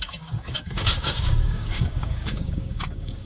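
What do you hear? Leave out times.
A few clicks and knocks of handling around a car.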